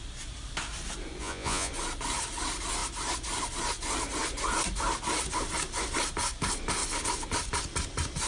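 Paintbrush scrubbing black paint onto a stretched canvas in quick, repeated back-and-forth strokes. The strokes start about half a second in and grow louder.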